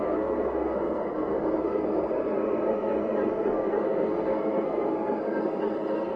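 O gauge Heljan class 60 model locomotive running steadily along the track, its motor, gears and wheels giving an even hum and rumble.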